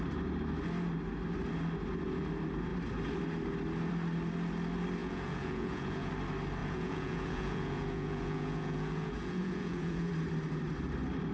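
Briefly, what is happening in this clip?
Race car's engine running hard at speed, heard from inside the cockpit, its note rising and falling again and again as the throttle opens and lifts.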